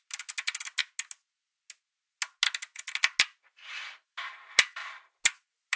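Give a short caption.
Small metal magnetic balls clicking sharply as they snap onto one another, with short clattering runs as strands of balls are handled and pressed into place.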